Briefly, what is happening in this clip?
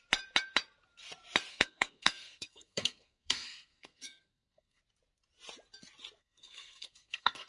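Steel bricklaying trowel knocking and scraping on clay bricks bedded in wet mortar.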